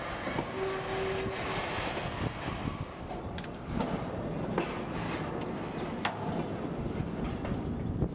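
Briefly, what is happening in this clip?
Freight wagons, a tank car and empty container flatcars, rolling slowly past on the rails.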